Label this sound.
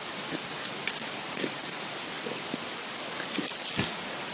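chaga scratching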